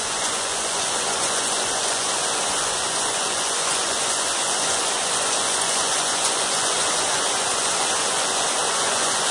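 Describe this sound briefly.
Steady, even hiss with no separate strokes or clicks, unchanging in level.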